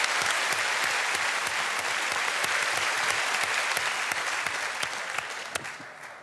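Theatre audience applauding with dense clapping, which dies away about five and a half seconds in.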